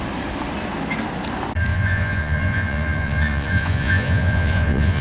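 Road traffic noise, then, after a sudden change about two seconds in, the diesel engine of an approaching CN freight locomotive: a deep steady rumble with a steady high tone held over it.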